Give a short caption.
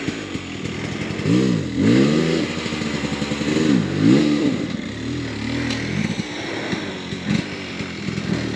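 Sherco 300 SEF single-cylinder four-stroke dirt bike engine revving up and down at low speed as it crawls over rocks.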